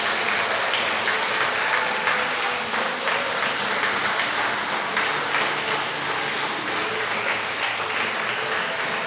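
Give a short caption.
Audience applauding, a dense patter of many hands clapping that eases off slowly.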